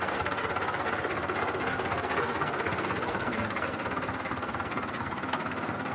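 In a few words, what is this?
tractor engine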